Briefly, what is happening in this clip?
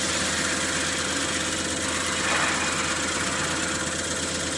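CR708 common rail injector test bench running its warm-up stage: a steady machine hum from the bench's drive motor and high-pressure pump.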